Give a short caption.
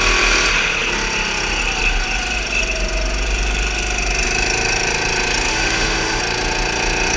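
Go-kart engine running under the rider, its pitch rising and falling over and over as the kart speeds up on the straights and slows for the corners.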